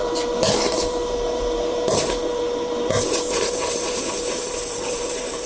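Stick-welding arc from a 1.6 mm E6013 electrode on thin steel tube at about 42 A. It catches with a few separate crackles as the arc is struck, then settles into a steady crackling hiss from about three seconds in, over a steady high tone.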